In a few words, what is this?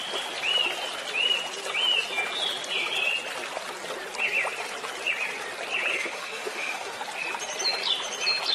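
sparrow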